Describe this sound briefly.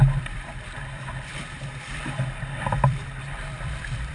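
Boat under way on the water: a steady low rumble with irregular knocks and clicks throughout.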